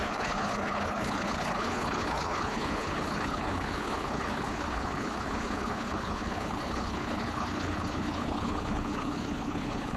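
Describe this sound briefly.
Iveco Stralis 350 hooklift truck's diesel engine idling steadily.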